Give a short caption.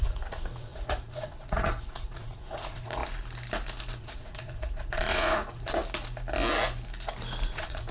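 Hands opening a sealed trading-card mini box: plastic wrap crinkling and tearing.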